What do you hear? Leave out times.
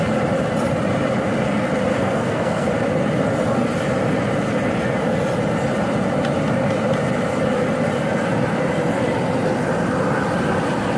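Propane jet burner running at full flame under a large crawfish boil pot: a loud, steady roar.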